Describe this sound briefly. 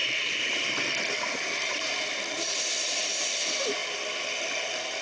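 Scuba diver's regulator breathing, heard underwater.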